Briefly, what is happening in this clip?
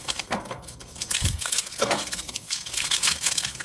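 Foil wrappers of Pokémon 151 booster packs crinkling irregularly as they are handled and torn open.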